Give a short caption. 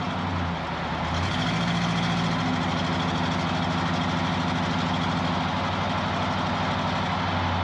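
A pickup's 305 V8 engine and exhaust heard from beneath the moving truck, over tyre and road noise.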